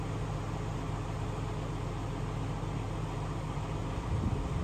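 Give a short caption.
Steady low drone of idling diesel semi-truck engines.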